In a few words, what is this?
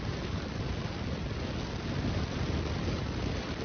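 wind noise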